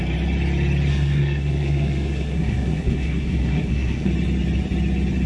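Fire-engine pump engine running steadily, a low drone feeding the hose, with a faint hiss of the water jet above it. Its note shifts slightly about two seconds in.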